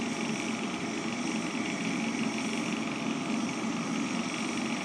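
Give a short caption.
A metal-casting furnace with its burner and blower running steadily.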